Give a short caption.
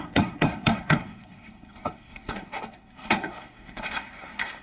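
A claw hammer driving in the nail of a cable clip that holds a coax line to a stucco wall.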